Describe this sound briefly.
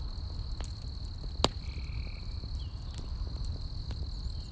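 Night campfire ambience: a steady high insect trill.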